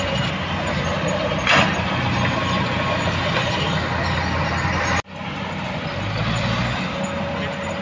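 Kobelco hydraulic excavator's diesel engine running steadily as it digs and swings, with one sharp clank about one and a half seconds in. The sound cuts out for an instant a little past halfway, then the engine carries on.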